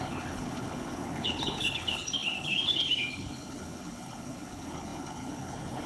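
A songbird in the trees below sings a short phrase of quick, high chirping notes about a second in, lasting about two seconds, over steady faint outdoor background noise.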